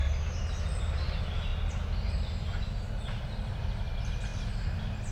park Pszczelnik, Siemianowice Śląskie - park ambience /w levelling works
lorries going back and forth, dumping rubble and levelling it, near park Pszczelnik, Siemianowice Śląskie
(Sony PCM D50, DPA4060)
Siemianowice Śląskie, Poland, 21 May 2019